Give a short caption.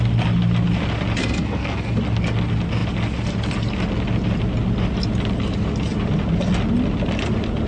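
Inside a car.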